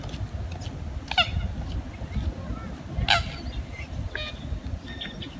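Waterbirds calling on a lake: short calls, two louder ones about a second and a half and three seconds in, and fainter ones near the end, over a low rumble.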